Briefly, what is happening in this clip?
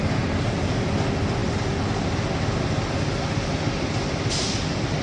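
Inline corrugated-carton flexo printer slotter die-cutter running in production.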